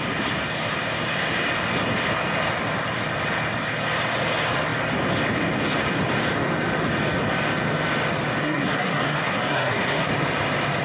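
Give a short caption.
Caterpillar 3208 V8 diesel of a White Farm Equipment 4-225 four-wheel-drive tractor running steadily under load while pulling a tillage implement. It grows gradually louder as the tractor approaches.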